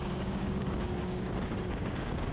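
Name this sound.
UTV engine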